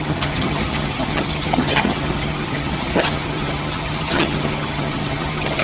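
A steady low mechanical hum, with light clicks and rustles of electrical wires being handled and bundled into braided cable sleeving.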